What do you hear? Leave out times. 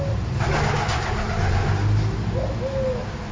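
Eurasian collared dove cooing, two phrases of short low coos.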